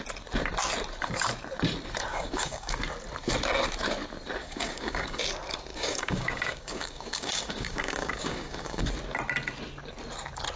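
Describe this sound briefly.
Several people eating from plates with their mouths alone, hands off: a run of irregular wet smacks, clicks and chewing noises with no steady rhythm.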